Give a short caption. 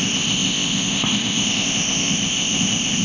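Handheld gas pencil torch hissing steadily while its flame heats solder on a brass carburetor float.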